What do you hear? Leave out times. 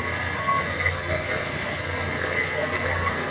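Electric arc welding along a crack in a ship main-engine exhaust valve housing: a continuous crackling hiss with a low buzz that swells and fades as the arc is held.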